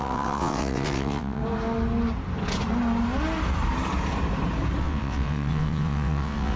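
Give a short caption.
Supercar engines revving hard and accelerating, their pitch climbing and falling back again and again as they shift through the gears, heard from a car following close behind.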